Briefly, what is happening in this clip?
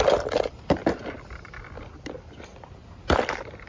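Hard plastic tackle box and clear plastic lure box being handled: drawers and lids clicking, tapping and rattling, with lures shifting inside.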